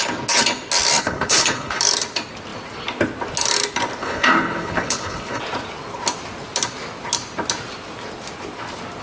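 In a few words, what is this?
wrench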